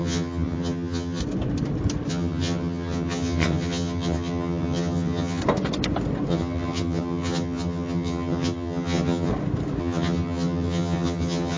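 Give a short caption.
Hailstones pelting a car's body and windows in many irregular sharp taps, over the steady low hum of the car's engine idling.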